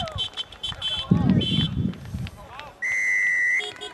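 Players shouting on the field with the thuds of a tackle, then a referee's whistle blown once in a steady, loud blast of just under a second near the end.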